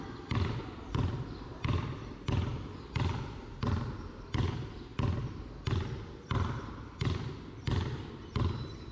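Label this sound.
basketball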